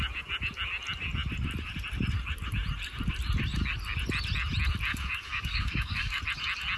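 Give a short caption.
A chorus of frogs calling, a dense, rapid pulsing that runs on without a break.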